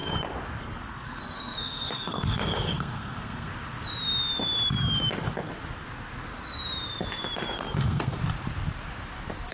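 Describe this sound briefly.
Fireworks display.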